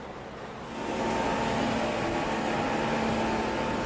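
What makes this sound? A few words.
speedboat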